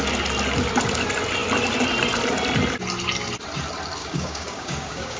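Water running into a bathtub filled up to its overflow plate, a steady rushing that turns quieter about three seconds in.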